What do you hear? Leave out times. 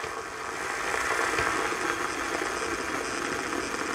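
Rechargeable handheld milk frother with a double-coil whisk running in a mug of coffee, a motor whir with liquid churning that swells and eases as it whips up a foam top.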